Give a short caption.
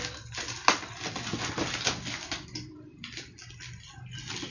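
Plastic parcel wrapping crinkling and crackling as it is sliced open with a utility knife, in short irregular bursts of scraping and rustling.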